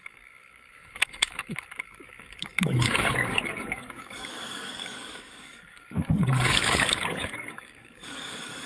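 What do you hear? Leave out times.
Underwater gurgling picked up by the camera.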